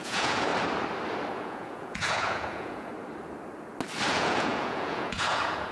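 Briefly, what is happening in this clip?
Mad Jester 3-inch nine-shot fireworks cake firing shot after shot.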